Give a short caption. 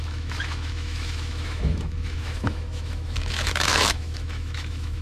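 Foam packing sheets and bubble wrap crinkling and rustling as they are lifted out of a cardboard box.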